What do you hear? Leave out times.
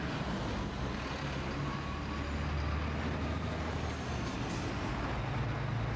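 Steady low rumble of diesel rail vehicles running, a shunting locomotive and diesel railcars, mixed with a broad, even traffic-like noise.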